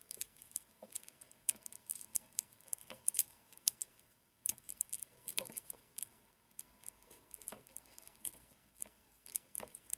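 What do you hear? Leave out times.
Close handling noise of fingers working a drinking straw: a quiet, irregular run of small clicks, taps and crinkling rustles.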